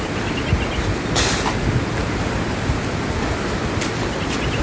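Wind rumbling on a phone's microphone, with a short hiss about one and a half seconds in.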